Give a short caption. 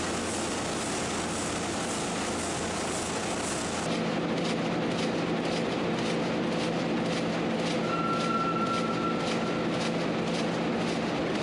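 Burmeister & Wain double-acting two-stroke marine-type diesel engine of 1932 running, a loud, steady mechanical clatter with an even rhythm.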